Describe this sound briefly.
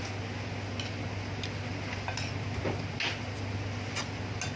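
Metal spoon clinking and scraping against a ceramic plate while scooping up rice, a scatter of sharp irregular clicks over a steady low hum.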